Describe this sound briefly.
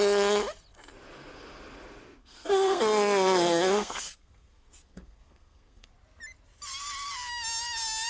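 Breathing in and out of a latex balloon of nitrous oxide: airy breaths.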